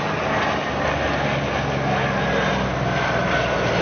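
An F/A-18 jet fighter and a WWII propeller fighter flying past together in formation: a loud, steady engine drone with a low hum from the engines and a faint higher whine above it.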